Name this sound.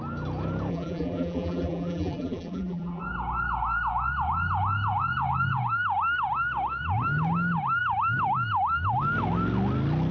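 police siren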